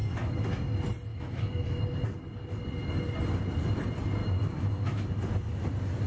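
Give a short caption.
Container wagons of a long, loaded freight train rolling past at low speed: a loud, steady low rumble of wheels on rail.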